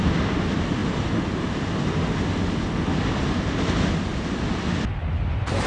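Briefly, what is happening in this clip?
Volcanic eruption sending up an ash column: a steady rushing rumble.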